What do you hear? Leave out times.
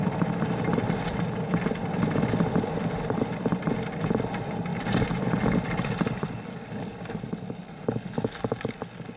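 Mountain bike tyres rolling fast over a gravel trail, with the bike rattling and knocking over bumps throughout.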